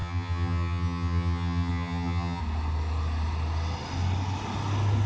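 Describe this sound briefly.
Caterpillar 950H wheel loader's six-cylinder diesel engine running and being revved up and down.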